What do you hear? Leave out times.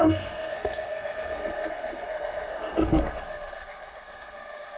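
Underwater sound through a camera housing on a speargun during a breath-hold dive.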